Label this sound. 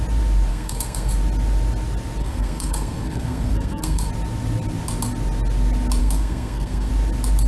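computer clicks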